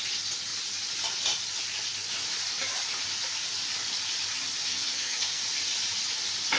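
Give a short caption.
Meat and freshly added liver sizzling as they sauté in a metal cooking pot, a steady frying hiss. A metal spoon stirs through it, knocking and scraping against the pot a few times.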